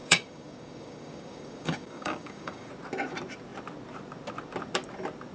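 A few clicks and light plastic handling noises as Ethernet cables are fitted and RJ45 plugs are pushed into the switch's ports. The loudest click comes just under half a second in, with smaller ones spread through the rest.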